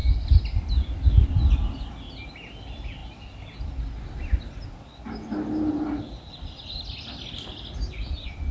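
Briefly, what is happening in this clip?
Small birds chirping and singing.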